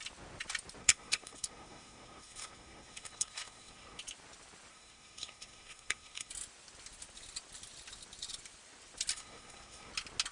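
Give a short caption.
Scattered light metallic clinks and ticks from the engine hoist's chains and the engine's metal parts as the engine is lowered into the bay.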